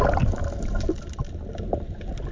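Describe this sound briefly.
Muffled water movement and gurgling.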